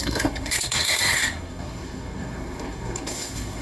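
Metal screw lid of a glass mason jar being twisted and handled: a quick run of metallic clinks and scrapes in the first second and a half.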